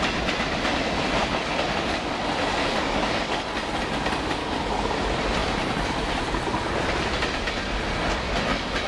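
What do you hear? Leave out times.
Freight train cars rolling past, with a steady, continuous clatter of wheels over the rails.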